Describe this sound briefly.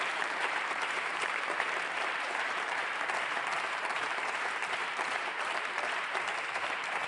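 Sustained applause from many members of parliament clapping in a large chamber, steady throughout.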